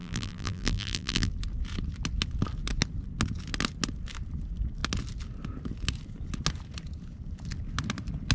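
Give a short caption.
Small campfire of thin dry sticks crackling, with irregular sharp pops over a low steady rumble.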